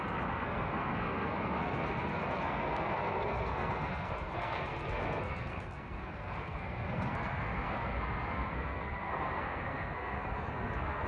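Steady rushing jet-engine noise of a Boeing 747-8 freighter's GEnx engines as it lands, with a faint steady whine coming in over the last few seconds.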